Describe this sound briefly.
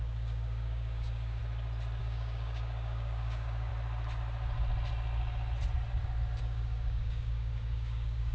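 Distant John Deere four-cylinder turbodiesel engine running steadily under load, driving a 1200 gpm irrigation pump that feeds a center pivot at 40 to 45 psi. A constant deep hum with a few steady tones above it.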